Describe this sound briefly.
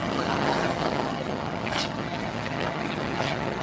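Subway train running, heard from inside the car.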